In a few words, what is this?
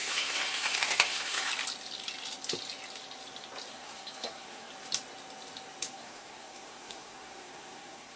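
water tap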